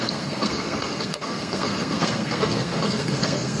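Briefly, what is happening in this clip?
Narrow-gauge steam locomotive and its coaches running slowly along the track, a steady low rumble of wheels and train.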